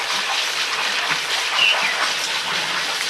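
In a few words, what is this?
ambience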